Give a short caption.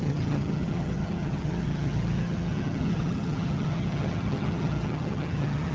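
Bajaj auto-rickshaw engine running steadily, heard from inside the open cab, with its pitch rising and falling a few times as it creeps through traffic. Surrounding street traffic can be heard as well.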